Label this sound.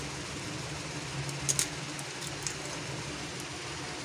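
egg cracking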